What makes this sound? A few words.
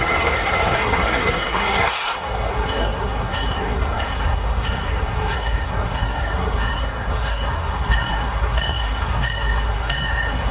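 commuter train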